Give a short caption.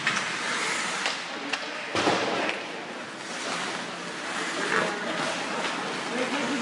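Ice hockey play: skate blades scraping and carving the ice.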